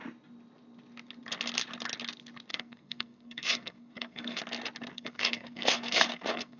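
Trading cards being handled and shuffled through by hand: a run of quick rustling, scraping strokes starting about one and a half seconds in, card edges sliding over one another.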